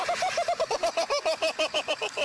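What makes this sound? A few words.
laughter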